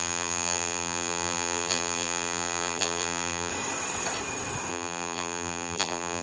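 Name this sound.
socket wrench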